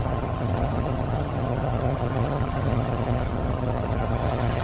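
Diesel locomotives of a heavy freight train, led by EMD WDG4D and WDG4 units, working under load: a steady deep engine drone with a steady higher whine above it.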